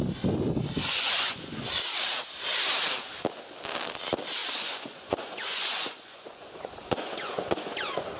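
Nico Rallye Ring rockets launching in quick succession, their motors rushing and hissing. From about the middle on come several sharp bangs as the rockets burst into rings of stars.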